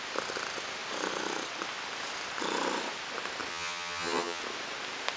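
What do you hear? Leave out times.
Domestic cat purring faintly close up.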